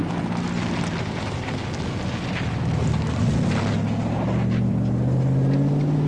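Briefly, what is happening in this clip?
Triumph Stag's 3-litre V8 engine running on the road.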